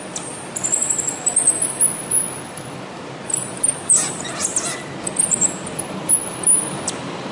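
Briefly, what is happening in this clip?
Pygmy marmoset giving rapid, very high-pitched chirps and squeaks as it eats, with a couple of longer falling whistles.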